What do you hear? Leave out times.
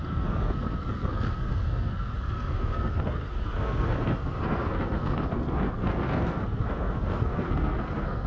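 Heavy wind buffeting the microphone during a fast downhill descent, with a steady high whine underneath.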